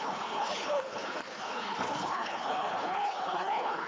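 Many short, squeaky chirps that rise and fall in pitch, from athletic shoes squeaking on the fencing floor, over a steady bed of background voices. There are a couple of sharp clicks about a second in.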